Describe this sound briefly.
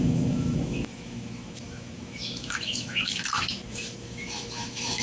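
Water poured into a pan of granulated sugar.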